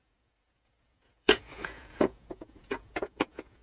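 Dead silence for about a second and a half, then a quick run of irregular sharp clicks and brief rustles from hands handling things close to the microphone.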